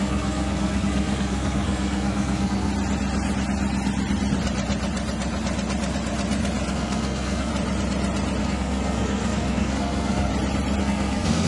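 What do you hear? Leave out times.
Dragster engine running steadily at a constant pitch.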